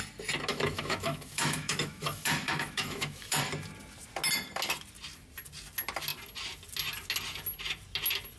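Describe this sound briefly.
Hand ratchet wrench clicking in quick runs as the mounting nuts of an air brake chamber are unscrewed.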